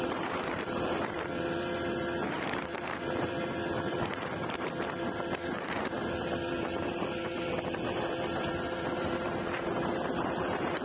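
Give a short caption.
Inflatable speedboat's motor running at a steady pitch while under way, with wind buffeting the microphone.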